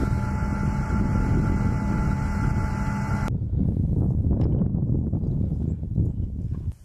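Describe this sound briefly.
An M1150 Assault Breacher Vehicle's gas-turbine engine running.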